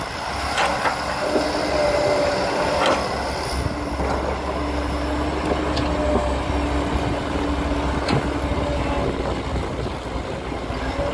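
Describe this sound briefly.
Diesel engines of heavy earthmoving machinery running under changing load, the engine note rising and falling.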